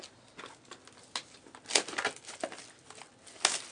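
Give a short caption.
Trading-card pack wrappers crinkling and tearing as packs are opened and handled, in irregular bursts.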